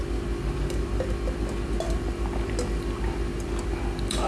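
A glass of iced cocktail being handled: a few faint light clicks, then two sharp clinks near the end as the big ice cube knocks against the glass. A faint steady hum underneath.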